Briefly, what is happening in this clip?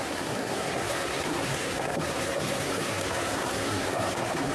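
Toyota Land Cruiser tyres rolling over a gravel dirt trail, heard close to the front wheel: a dense, steady crunch and crackle of stones with a low hum underneath.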